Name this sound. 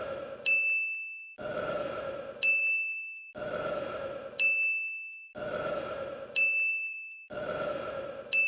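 burp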